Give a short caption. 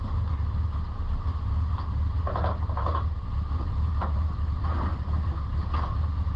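Custom Corvette-based show car's V8 engine idling with a steady low rumble as the car is driven slowly onto a truck's loading ramp.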